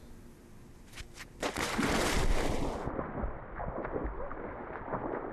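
A body plunging into water with a loud splash about one and a half seconds in. The sound then goes muffled, with underwater bubbling and churning, and about a second before the end it opens back up to water splashing and churning at the surface.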